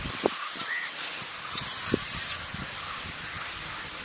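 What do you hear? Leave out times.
Insects chirring in a steady high-pitched drone, with birds calling and a few faint clicks scattered through.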